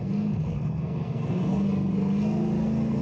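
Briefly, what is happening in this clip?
Chevy 5.3 L LM7 V8 swapped into a Dodge Dakota, heard from inside the cab while driving.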